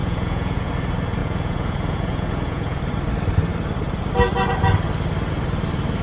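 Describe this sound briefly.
Sport motorcycle engine running steadily under way, with wind and road noise.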